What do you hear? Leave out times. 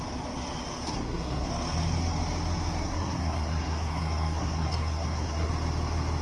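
Forklift engine running under load.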